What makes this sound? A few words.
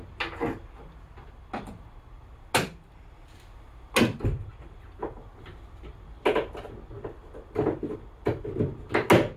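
car hood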